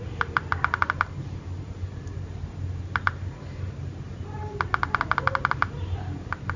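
Plastic keypad buttons of a JioPhone feature phone clicking in quick runs as the navigation key is pressed repeatedly to scroll the recovery menu. There is a run of about eight fast clicks about half a second in, two more in the middle, and a run of about ten a little past four and a half seconds in.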